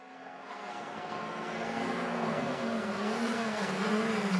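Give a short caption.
Volkswagen Golf rally cars at full throttle, engines revving up and down through gear changes, in clips cut one after another.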